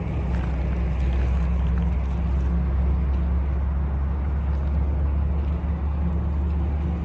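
An engine running steadily nearby: a constant low drone with no change in speed.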